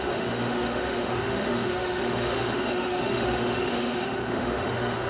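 Jointer running and planing the edge of a plywood panel fed across its cutterhead: a steady motor hum under the hiss of the cut. The hiss thins out a little past four seconds in as the pass ends, leaving the machine running.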